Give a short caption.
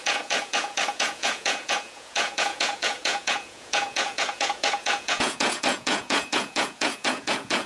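Lemongrass stalks being bruised on a wooden cutting board with a kitchen knife.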